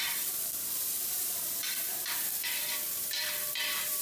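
A metal spatula scrapes across the bottom of a wide metal uruli, stirring chopped shallots frying in coconut oil with mustard seeds, over a steady sizzle. After one stroke at the start and a pause, the scrapes come about every half second through the second half.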